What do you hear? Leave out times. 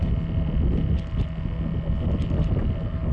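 Boat engine running steadily at low revs, a constant hum, with wind rumbling on the microphone.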